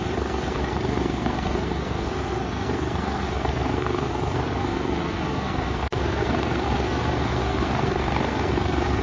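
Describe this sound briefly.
Helicopter running on its helipad, its engine and rotor noise steady, with no change in pitch or loudness.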